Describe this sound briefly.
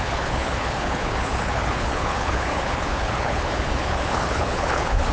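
Near-quiet woodland ambience: a faint steady hiss with occasional faint high chirps.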